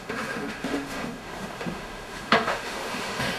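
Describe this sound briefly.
Small objects being handled and set down on a table: three sharp knocks.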